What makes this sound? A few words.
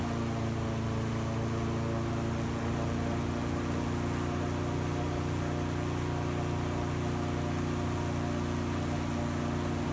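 airboat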